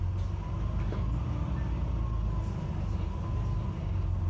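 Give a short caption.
Diesel engine of a Volvo B9TL double-decker bus groaning, heard from inside the bus.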